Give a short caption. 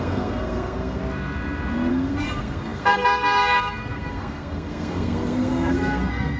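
Car horns honking in long, overlapping blasts, repeated many times, over Opel Calibra engines revving and pulling away.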